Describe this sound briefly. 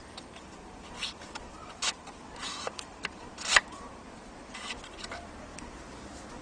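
Scattered small clicks and taps as parts of an antique Vesta hand-crank sewing machine are handled, irregular rather than rhythmic.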